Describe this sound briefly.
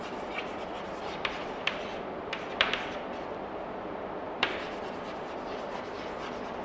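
Chalk writing on a chalkboard: faint scratching strokes, broken by several short sharp taps as the chalk meets the board.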